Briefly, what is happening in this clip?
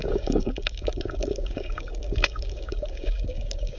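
Running stream water.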